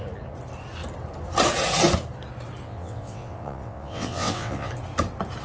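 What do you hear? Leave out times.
Knife cutting through packing tape on a cardboard box.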